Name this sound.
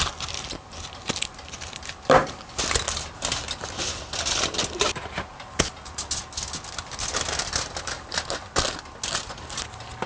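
aluminium foil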